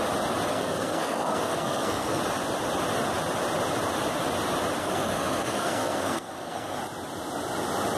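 Waterfall pouring over rocks into a pool: a steady, dense rush of falling water. The level drops suddenly about six seconds in and builds back over the next two seconds.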